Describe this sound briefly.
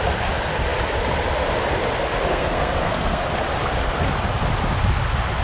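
River water rushing and rippling over a shallow riffle, with wind buffeting the microphone in a low, gusty rumble.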